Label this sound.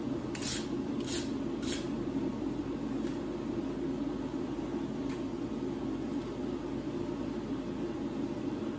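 hammer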